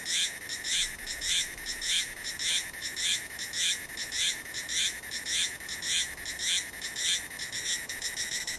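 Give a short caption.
Silver-bellied cicada (Meimuna sp.) singing a duck-like, quacking call.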